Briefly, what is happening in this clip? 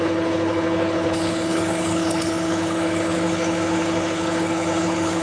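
SCM Minimax FS41 planer/thicknesser switched on, coming up at once to a steady running hum.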